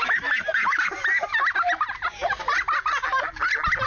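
Several children laughing and giggling together, many voices overlapping.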